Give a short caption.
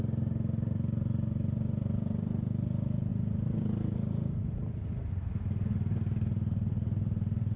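Motorcycle engine running steadily while riding.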